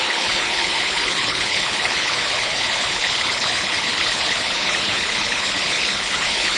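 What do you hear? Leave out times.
Band sawmill running steadily, its blade sawing through a teak log, with an even, unbroken machine noise.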